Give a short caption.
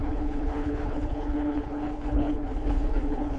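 Eahora Juliet electric bike cruising at a steady speed: a constant hum from the drive and tyres, with wind rumbling on the microphone.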